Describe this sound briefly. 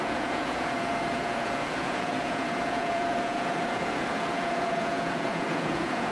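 Electric floor-screening machine running steadily, its motor giving a constant whine over a dense mechanical rush.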